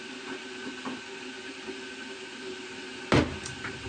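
A drinking glass set down on a wooden tray, one sharp knock about three seconds in with a smaller click just after, over quiet room hum.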